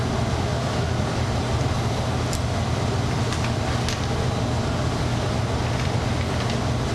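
Steady low rumble with hiss and no speech, with a few faint clicks about two and a half and three and a half seconds in.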